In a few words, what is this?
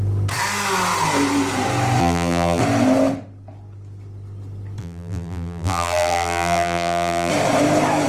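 blender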